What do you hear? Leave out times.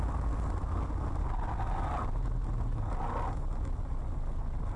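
Loud, steady rumble of road and engine noise inside a moving car, as picked up by a dashcam microphone.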